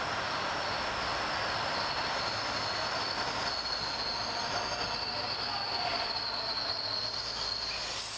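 Wheels and brakes of a Trenitalia Minuetto passenger train squealing as it rolls into the station and slows, a high-pitched squeal that wavers in pitch over steady rolling noise and fades near the end.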